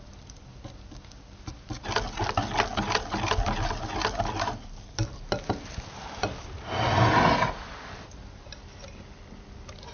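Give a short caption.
A metal balloon whisk beating eggs and flour in a glass bowl, with sharp clinks of the wires against the glass and short stretches of quick whisking.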